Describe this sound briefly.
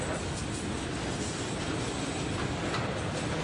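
Enclosed autorack freight cars of a manifest train rolling past close by: a steady, loud rumble and rattle of steel wheels on the rails.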